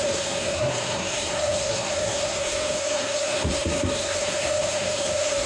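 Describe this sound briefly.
Vacuum cleaner running steadily with a constant whine, cleaning a car's interior.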